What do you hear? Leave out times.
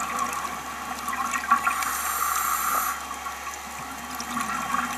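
Scuba diver's regulator breathing underwater.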